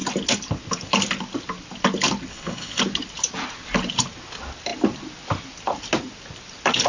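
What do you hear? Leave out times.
LG WD-14370FD front-loading washing machine drum turning slowly in its load-distribution phase.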